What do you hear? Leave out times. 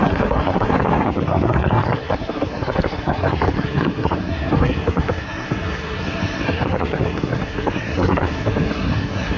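Wind buffeting the microphone in uneven gusts, over the low rumble of a Boeing 737-700's CFM56 jet engines at taxi power.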